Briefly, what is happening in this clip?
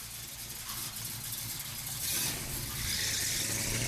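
Ford Racing 302 V8 crate engine in a 1966 Ford Mustang convertible, running as the car drives. Its low rumble builds.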